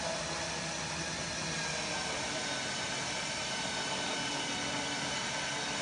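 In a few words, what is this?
hydraulic lift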